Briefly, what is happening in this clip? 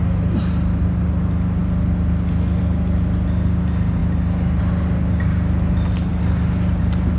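A steady, unchanging low drone from a running engine or motor.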